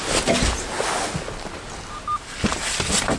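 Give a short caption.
Hands handling split firewood in a metal fire pit and crinkling a foil fire-starter wrapper.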